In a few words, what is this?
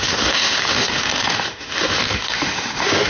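paper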